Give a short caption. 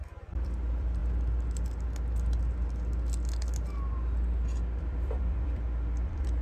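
Chopsticks and fingers clicking and scraping against a ceramic plate and crab shells while crab fat is mixed into rice, a few sharp clicks scattered through.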